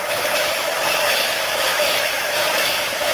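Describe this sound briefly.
Steady din of a large, dense crowd, an even hiss-like roar in which no single voice stands out.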